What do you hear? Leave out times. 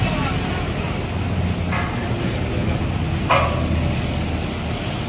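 Truck-mounted crane's diesel engine running steadily, mixed with road traffic noise.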